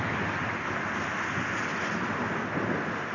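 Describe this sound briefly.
Wind rushing steadily over the microphone.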